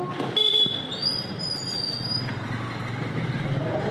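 Motorcycle engine running at low speed with road noise. A high-pitched squeal starts about half a second in, rises in pitch about a second in, and fades out a little later.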